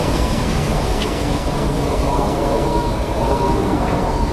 Heron Island, Reading, UK - Walking to Caversham Weir
A short walk from the bridge over the brook at Heron Island (location marked on the map) to Caversham Weir (spaced pair of Sennheiser 8020s with SD MixPre6).